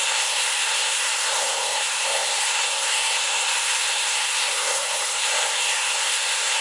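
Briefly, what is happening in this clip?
Benchtop table saw running and ripping fir boards into strips.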